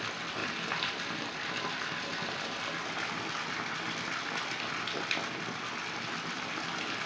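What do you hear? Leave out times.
Steady rush of water, with many small splashes and ticks running through it.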